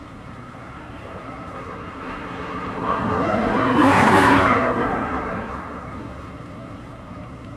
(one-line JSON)
{"title": "大竹村, Dawu Township - Traffic Sound", "date": "2014-09-05 12:02:00", "description": "Traffic Sound, The weather is very hot\nZoom H2n MS +XY", "latitude": "22.46", "longitude": "120.94", "altitude": "15", "timezone": "Asia/Taipei"}